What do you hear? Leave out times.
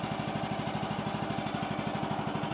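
Woodland Mills HM130 Max sawmill's engine running steadily.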